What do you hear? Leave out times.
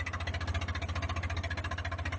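Engine of a small wooden fishing boat running steadily under way: a loud, fast, even chugging with a strong low hum.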